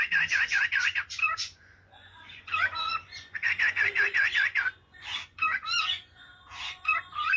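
Male cockatiel singing to call his mate: two fast runs of repeated chirps, about eight a second, near the start and again around the middle, broken up by single whistled notes.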